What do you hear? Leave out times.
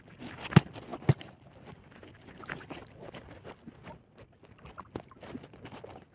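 Nylon gill net and a plastic sheet rustling and crinkling as fish are worked free of the mesh by hand.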